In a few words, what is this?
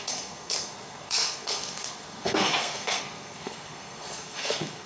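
cat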